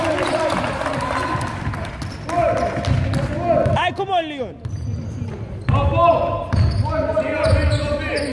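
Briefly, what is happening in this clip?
A basketball being dribbled and played on a sports-hall wooden court: repeated ball-bounce thuds with a few sharp squeaks of trainers on the floor, under indistinct shouting from players and onlookers, all echoing in the large hall.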